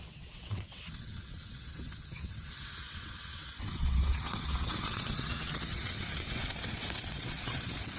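Steaks sizzling on a wire grill grate over a campfire. The sizzle starts about a second in and grows louder, with a low thud about four seconds in.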